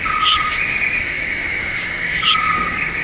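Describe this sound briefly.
Nature soundscape laid over the pictures.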